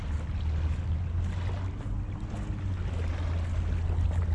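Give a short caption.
Steady low wind rumble on the microphone, with the wash of harbour water against a rocky shore.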